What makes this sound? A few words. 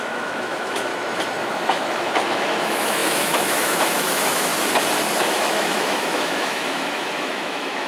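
passenger train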